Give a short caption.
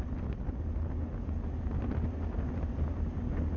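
Steady low rumble of wind on the microphone and road noise from a road bicycle riding at race speed, with a few brief clicks.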